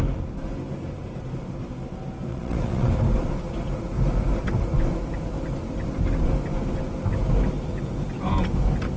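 Steady low rumble of road and engine noise heard from inside a moving car's cabin, with faint regular ticking in the second half.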